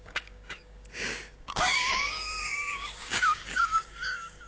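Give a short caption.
A man laughing in bursts.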